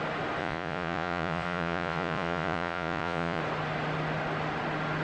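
Arno Silence Force 40 cm electric fan running at its top speed: a steady rush of air over a low, even motor hum.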